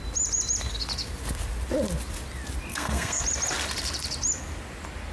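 A small songbird sings short, high-pitched phrases of three quick notes, repeated a few times, over a steady low wind rumble on the microphone. One sharp knock comes about three seconds in.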